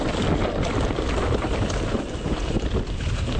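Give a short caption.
Wind buffeting the microphone over the rumble and rattle of mountain-bike tyres on a rough dirt and gravel trail at speed, with many small knocks from the bike.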